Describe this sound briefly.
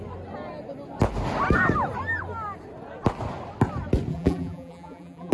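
Aerial fireworks bursting overhead.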